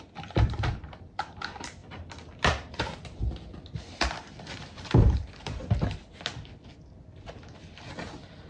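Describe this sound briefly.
Cardboard packaging being cut and pulled open: a blade scraping through packing tape and cardboard.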